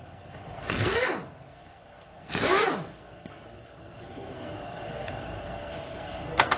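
A power tool runs in two short bursts, its whine rising and falling each time, over a steady hum, with a couple of sharp metallic clicks near the end.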